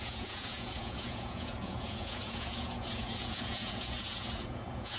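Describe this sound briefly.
Aluminium foil crinkling and rustling as a sheet is handled and pressed over a pan.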